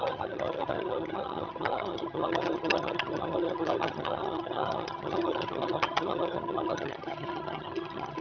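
Bricklaying work with a steel trowel: scattered sharp clinks as bricks are tapped and set in mortar, over men's voices talking.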